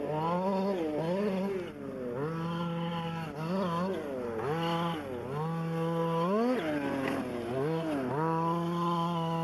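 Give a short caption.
Losi 5ive T's two-stroke gas engine on its break-in run, repeatedly revving up and dropping back as the truck is driven. Between bursts of throttle it settles to a steady idle, which the owner finds a little high and in need of low-end adjustment.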